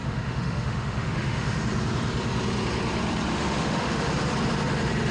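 Tow truck engine running steadily close by, a constant low throb.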